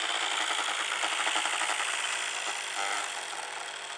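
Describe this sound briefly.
Model train running on the track.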